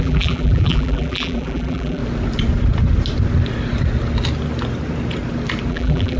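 Close-miked mouth sounds of biting and chewing into sauced barbecue baby back ribs: wet smacking clicks come irregularly as meat is gnawed off the bone.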